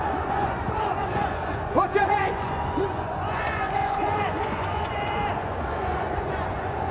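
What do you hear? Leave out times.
Live arena sound of a boxing bout: a steady hum of crowd voices with shouts, and scattered dull thuds of gloved punches landing and feet on the ring canvas.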